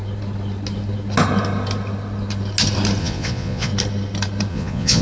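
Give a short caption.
Plastic wall socket and its wires being handled while a wire is fitted into the socket's terminals.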